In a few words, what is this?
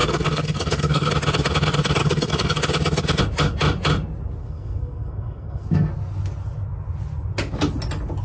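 hammer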